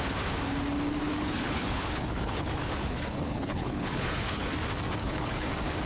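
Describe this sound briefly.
BMW S1000R's inline-four engine at a steady freeway cruise, its note drifting slightly up and down, under heavy wind rush on the microphone.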